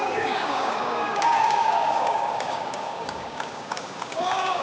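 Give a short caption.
Men's voices calling and talking in an arena between rounds.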